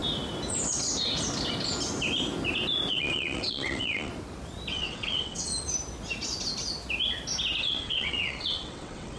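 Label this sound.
plane, bird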